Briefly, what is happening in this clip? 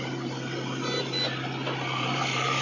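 Diesel engine of a JCB 3DX backhoe loader running steadily while it digs mud.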